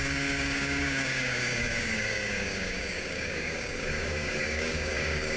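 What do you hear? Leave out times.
Rotax Junior Max 125cc two-stroke kart engine heard from the driver's seat while racing, its revs climbing and dropping several times as it accelerates down the straights and slows for corners, with a steady hiss over it.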